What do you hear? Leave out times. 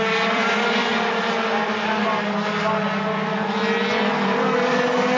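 Several four-cylinder compact stock cars racing in a pack, their engines running hard, with the pitch rising and falling over and over as the cars accelerate and lift around the oval.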